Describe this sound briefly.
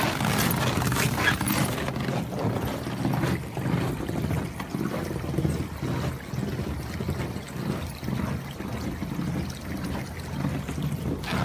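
A creek's water running under a partly frozen, snow-covered surface.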